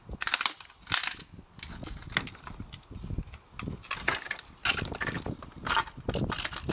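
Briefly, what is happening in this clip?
Wooden pallet boards being levered apart with a steel pallet breaker: a run of irregular sharp cracks and knocks as the wood splits and gives way.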